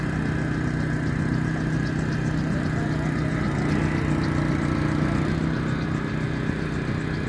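Small petrol engine of a Lukas hydraulic rescue-tool power unit running steadily, powering the Jaws of Life. Its note gains a slightly higher tone for a second or so about four seconds in.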